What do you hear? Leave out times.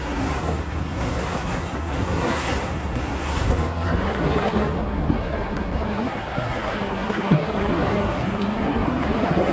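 Shallow, fast river water rushing and splashing close to the microphone as someone wades through it, with wind buffeting the microphone. The sound is steady, with a few brief louder surges of splashing.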